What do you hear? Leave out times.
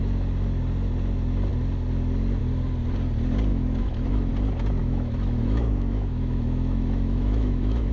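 BMW R1200GS boxer-twin engine running at low, steady revs as the motorcycle climbs a rocky trail, with wind noise and the odd tick of gravel under the tyres.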